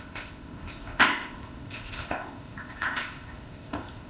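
A handful of light, sharp clicks and taps of small hard objects on a hard surface, about five in all, the loudest a little over a second in.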